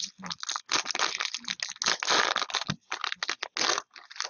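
Foil wrapper of a trading-card pack being torn open and crumpled by hand: a run of irregular crinkling crackles, with a few louder tears about halfway through and near the end.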